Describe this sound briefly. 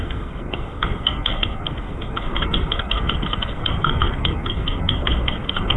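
Metal spoon beating raw eggs in a glass bowl.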